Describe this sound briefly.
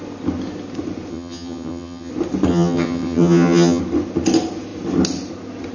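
Wing corkscrew being screwed into a wine bottle's cork and its lever arms worked: irregular metal clicks, creaks and scraping knocks in two busy bursts, with no pop of the cork.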